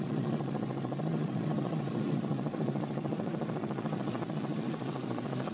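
Steady engine and rotor drone of a helicopter, heard from on board, with a fast regular chop running through it.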